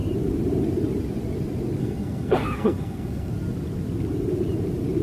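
A person coughing: two quick coughs about a third of a second apart, a little past halfway, over a steady low background rumble.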